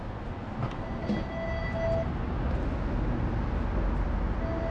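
Streetcar running on its rails with a steady low rumble, two short clanks about half a second in, and two brief steady tones, one just after the clanks and one near the end.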